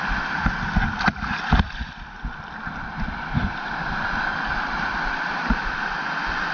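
Wind buffeting a body-worn action camera's microphone over the wash of shallow surf, with two sharp knocks about a second in.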